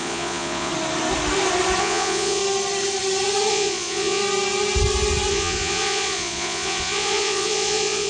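HappyModel Crux 3 micro FPV quadcopter's brushless motors and propellers whining steadily as it lifts off and hovers, the pitch climbing at first and then wavering up and down with the throttle. It now flies, its props refitted to match the reversed motor directions.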